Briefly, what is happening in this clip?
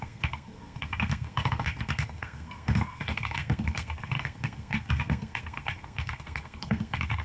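Steady fast typing on a modded Royal Kludge RK68 mechanical keyboard: lubed RK Red linear switches under PBT keycaps, with foam in the case and band-aid-modded stabilisers, giving a dense run of key clicks with a low, damped body to each stroke.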